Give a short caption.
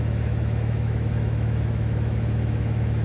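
Cessna 182 Skylane's six-cylinder piston engine and propeller droning steadily at cruise power, heard from inside the cabin as a constant deep hum that does not change in pitch.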